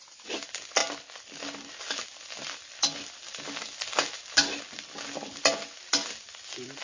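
Food sizzling as it fries in a pan while it is stirred, with a utensil clacking against the pan several times.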